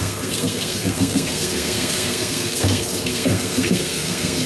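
Water running from a hand-held shower hose over a Pomeranian in a plastic tub, rinsing its coat, with a few light knocks.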